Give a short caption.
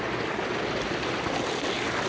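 Small rocky creek splashing and gurgling over stones, growing steadily louder as it nears a little cascade.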